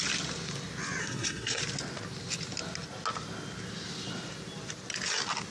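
A hand trowel scooping and turning moist farmyard manure in a metal pan: a few short scrapes of the blade and clumps dropping, with a longer rasping scrape near the end. The manure has been dampened and is being lightly stirred before Pseudomonas fluorescens is mixed in.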